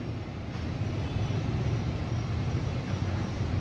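Steady low rumble of background noise with a faint hiss, in a pause between speech.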